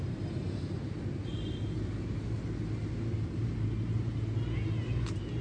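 Steady low rumble of road traffic, with a few brief faint high chirps and one sharp click about four and a half seconds in.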